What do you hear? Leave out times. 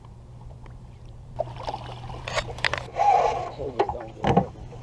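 Close handling noise on a bass boat while a hooked bass is brought in.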